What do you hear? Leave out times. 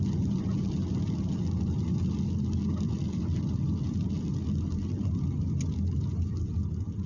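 Car cabin while driving on a wet road.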